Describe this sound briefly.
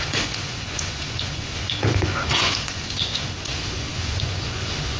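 Black ladle knocking against a steel soup pot as it is stirred.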